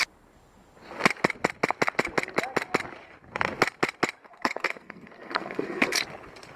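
Airsoft gun firing rapid shots in two quick strings starting about a second in, roughly six sharp cracks a second, with a few scattered shots after.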